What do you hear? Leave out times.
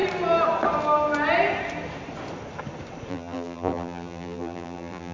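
Horse's hoofbeats on a soft indoor arena surface, faint, with a few sharper knocks scattered through.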